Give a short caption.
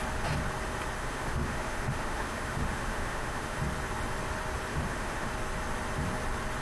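Brushless motor driven slowly by a VESC-based controller during hall sensor detection: a faint steady whine over a low uneven rumble.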